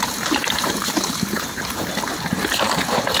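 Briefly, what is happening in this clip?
Horse eating feed pellets from a black feed tub: steady crunching and chewing, with pellets rattling and scraping as his muzzle works through them.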